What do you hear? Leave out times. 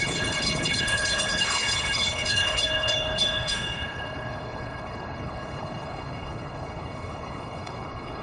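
Air horn of a Florida East Coast Railway EMD SD70M-2 diesel locomotive.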